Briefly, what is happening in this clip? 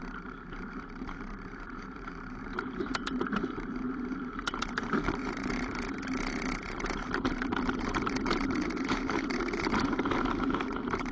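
Mountain bike on a trail.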